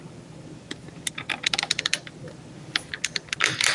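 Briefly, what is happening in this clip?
Bursts of rapid light clicking and rustling, coming in three clusters after a quiet start.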